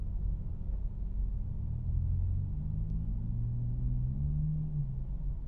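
Low, steady rumble of background noise, with a faint hum that rises in pitch between about one and a half and four and a half seconds in.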